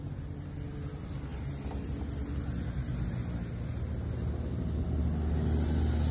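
Motorcycle engine running at low speed, a steady low hum that grows gradually louder toward the end.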